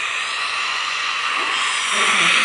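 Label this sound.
hiss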